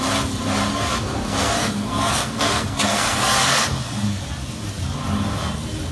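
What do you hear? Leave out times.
Chevrolet Silverado pickup's engine held at high revs through a long burnout, its rear tyres spinning in thick smoke. The engine note stays steady and loud the whole time.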